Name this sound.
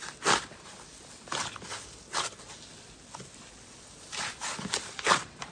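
slime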